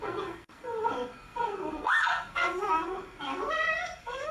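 Small white poodle-type dog whimpering and yipping in a run of short, wavering calls, with a sharper, louder yelp about two seconds in: the dog protesting at being held for clipping.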